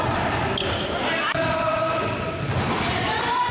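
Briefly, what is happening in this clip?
A basketball being dribbled on a gym floor during a game, with repeated bounces and players' voices calling out in a large indoor gym.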